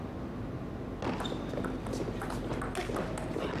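Table tennis ball clicking off bats and table: one sharp knock about a second in, then a run of lighter, quick ticks near the end.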